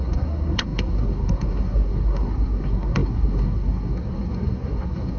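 Low, steady rumble of a car idling, heard from inside the cabin, with a few faint clicks from handling a plastic drink cup and straw.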